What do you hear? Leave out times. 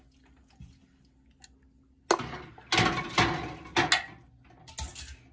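Glass canning jars clinking and knocking against a metal jar lifter, each other and the metal canner pot as the jars are lowered into the hot water of a water bath canner, in irregular clusters of clinks.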